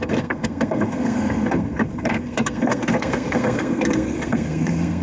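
Irregular metallic clicks and taps of a ratchet and socket worked against a car door's metal frame while the socket is fitted onto a nut through an access hole, with one sharper click near the end. The socket does not seat easily.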